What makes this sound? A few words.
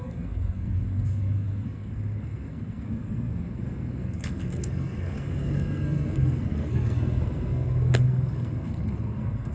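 cat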